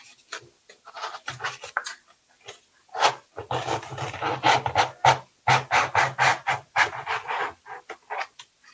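Edge of a strip of cardboard scraped repeatedly across paper, wiping off a layer of shaving cream: a run of short scraping strokes, loudest and closest together in the middle.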